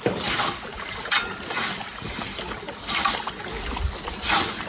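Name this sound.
scythe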